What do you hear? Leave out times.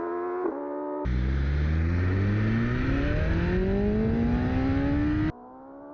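BMW S1000RR inline-four through a Racefit Growler X titanium slip-on exhaust, accelerating hard in several separate runs, the revs climbing through the gears.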